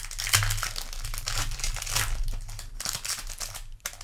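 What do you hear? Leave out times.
Foil Magic.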